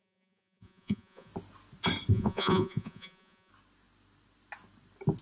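Metal kitchen utensils clinking and tapping against a glass mixing bowl: scattered clinks, densest about one and a half to two and a half seconds in, then a few more near the end.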